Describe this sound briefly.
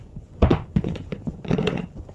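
Hammer striking a wooden tapping block laid on a clamped oak tabletop, knocking the glued-up boards level.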